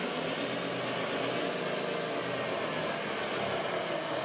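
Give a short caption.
Radio-controlled scale construction machines running: their motors and hydraulic pumps make a steady mechanical whirr, with faint whines that slide in pitch now and then.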